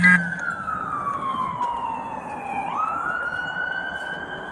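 Emergency vehicle siren wailing: its pitch falls slowly for about three seconds, then sweeps quickly back up and holds. A short knock comes right at the start.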